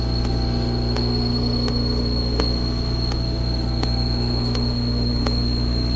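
Steady hum of a light aircraft in flight as picked up on the cockpit audio, with faint static and faint ticks about twice a second.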